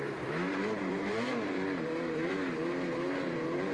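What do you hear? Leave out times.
Snowmobile engine pulling through deep snow, its pitch rising and falling with the throttle.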